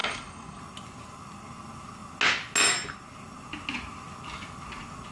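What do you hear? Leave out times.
Kitchenware being handled.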